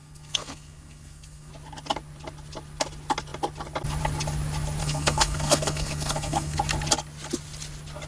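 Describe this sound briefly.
Irregular metal clinks, taps and rattles from hand tools and parts as a belt-driven air compressor is taken apart, with a low steady hum underneath.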